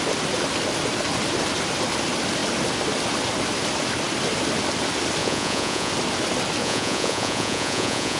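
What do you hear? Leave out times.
Muddy runoff water rushing steadily down a small cascade over rock and earth close by.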